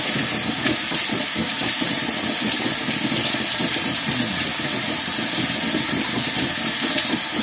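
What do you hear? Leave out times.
Kitchen faucet running steadily into a stainless steel sink, the water splashing over hands being rinsed under it.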